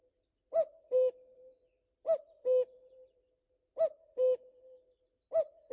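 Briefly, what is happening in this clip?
Male common cuckoo (Cuculus canorus) giving its two-note "cu-coo" call.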